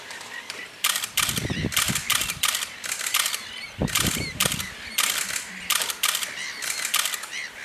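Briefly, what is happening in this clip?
Camera shutter clicks, irregular single shots and quick runs, going on throughout.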